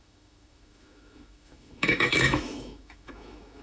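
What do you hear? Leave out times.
Small tools and parts being handled on a wooden workbench during soldering work on guitar control wiring: irregular clicks, light knocks and rustling in scattered bursts, over a faint steady hum.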